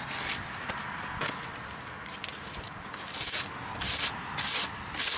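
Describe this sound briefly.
A red abrasive scuff pad rubbed by hand over epoxy primer on the steel door pillar of a 1974 Ford F-350 cab, scratching up the primer so the body filler will grip by mechanical adhesion.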